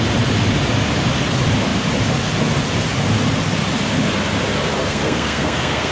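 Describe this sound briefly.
High-pressure car-wash jet spraying water onto a dirt bike: a loud, steady hiss of spray.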